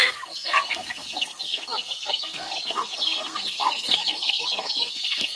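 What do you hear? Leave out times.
A flock of chickens: many chicks peeping without a break in quick, high, falling chirps.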